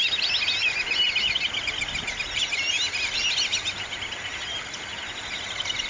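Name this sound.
whistling duck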